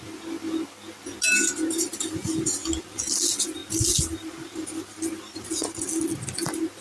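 A glass mixing bowl clinks once with a short ring early in the second second, followed by faint clicks and rustles of a plastic modak mould being handled and packed with chocolate biscuit dough, over a faint steady hum.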